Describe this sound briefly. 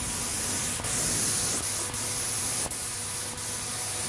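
Gravity-feed spray gun hissing with compressed air as it sprays paint onto a car bumper.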